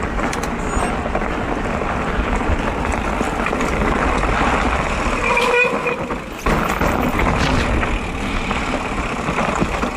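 Mountain bike rolling down a rocky dirt singletrack: steady wind and rolling noise, with a couple of sharp knocks as the wheels hit stones near the middle. About five and a half seconds in, the bike's brakes give a short squeal, which the rider elsewhere on this descent calls the brakes complaining.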